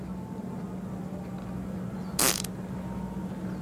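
A short, sharp fart sound about two and a half seconds in, over a steady low hum.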